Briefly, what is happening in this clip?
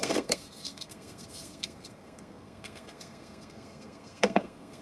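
Knocks and clatter from handling the hard plastic radiator fan shroud and fan, in a few short bursts.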